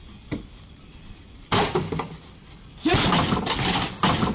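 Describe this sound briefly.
Wooden boards cracking and breaking.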